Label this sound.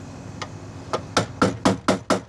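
screwdriver tapping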